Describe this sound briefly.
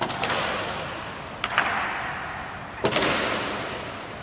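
Four sharp cracks from the honor guards' drill.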